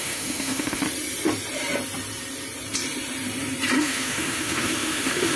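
Raw mutton pieces sizzling as they are tipped into a hot aluminium pressure cooker on a gas flame: a steady hiss that starts the moment the first pieces land, with a few short knocks of meat dropping in.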